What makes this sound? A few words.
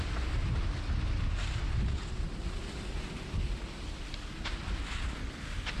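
wind noise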